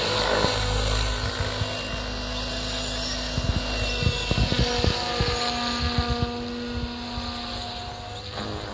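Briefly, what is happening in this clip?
Electric radio-controlled Hughes 500E scale helicopter on Mikado Logo 690 SX V2 mechanics in flight: the steady whine of its brushless motor and gears over the whoosh of the rotor blades. The pitch of the whine shifts as it manoeuvres.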